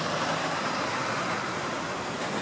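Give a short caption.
Busy city street traffic noise at an intersection, a steady mix of idling and passing vehicles.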